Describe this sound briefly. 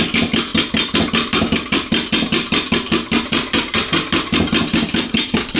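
Fork beating raw eggs in a glass Pyrex measuring cup.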